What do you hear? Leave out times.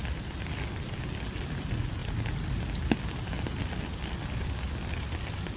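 Steady rain falling into a puddle on a gravel path: an even hiss with scattered drop splashes and taps. It opens with a single sharp click.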